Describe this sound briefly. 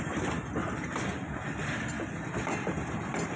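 Pakistan Railways Shalimar Express passenger coaches rolling past close by, their wheels clattering over the rail joints in a steady stream of clicks and knocks.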